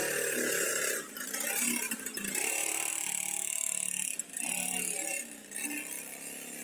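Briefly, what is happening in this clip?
Mini dirt bike's small engine revving and easing off again and again as it is ridden over dirt.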